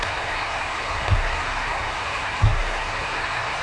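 Steady faint hiss of the recording's background noise, with two soft low thumps about a second and a half apart.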